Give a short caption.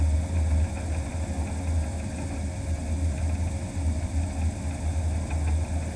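All-electric DHC-2 Beaver floatplane, driven by a magniX magni500 motor, taxiing on the water, heard from a camera under the wing. Propeller wash and wind make a steady, fluttering low rumble on the microphone, with water hissing off the floats and a faint steady high whine.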